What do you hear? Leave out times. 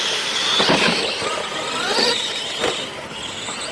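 Radio-controlled monster trucks racing on dirt, their motors whining and rising and falling in pitch as they accelerate. Several sharp knocks stand out.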